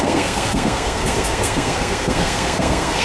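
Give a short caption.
Passenger train's ICF coaches running along the track: a steady rumble with an irregular clatter of wheels over rail joints.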